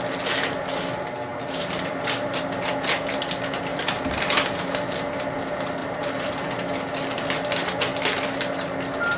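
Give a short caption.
Crinkling and clicking of a sterile syringe or needle wrapper being torn open and handled by gloved hands, in a scatter of sharp crackles, over a steady low electrical hum of equipment.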